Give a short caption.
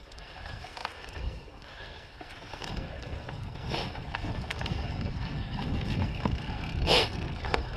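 Moots Mooto-X RSL titanium hardtail mountain bike rattling down a leaf-covered dirt singletrack: tyres rolling and crunching over dry leaves and the bike chattering over the bumps, with wind on the microphone.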